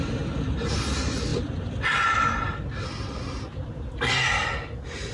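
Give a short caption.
A man breathing hard while recovering from exertion.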